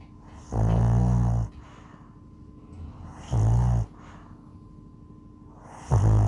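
A small dog snoring in its sleep, three loud snores about two and a half seconds apart, the first the longest.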